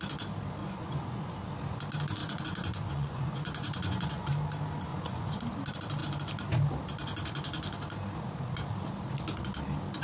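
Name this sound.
palette knife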